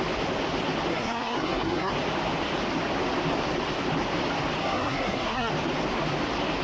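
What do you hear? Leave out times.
Stream water flowing steadily, an even rushing wash.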